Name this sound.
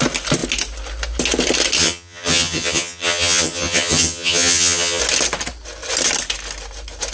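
stones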